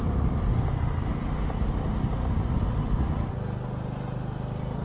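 Vehicle engine running steadily while driving, with road and wind noise. About three and a half seconds in, the engine note settles into a steadier, more even hum.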